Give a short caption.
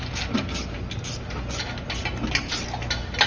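Metal hand tools clinking and tapping against fittings on the underside of a jet engine: a run of sharp, irregular clicks over a steady low hum.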